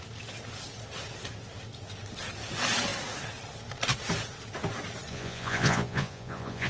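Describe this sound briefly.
Wet, foamy paste squished and squeezed by gloved hands, with a porous block pressed through it.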